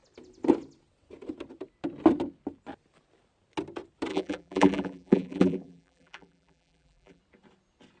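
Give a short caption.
Irregular knocks and clunks of hands and parts working on a steel finish-mower deck, coming in several clusters with short quiet gaps between.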